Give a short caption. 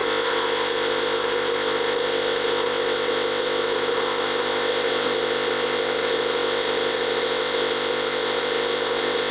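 Compact 12-volt portable tire inflator running steadily with a constant hum while it pumps up a fully flat car tire, still short of its preset pressure.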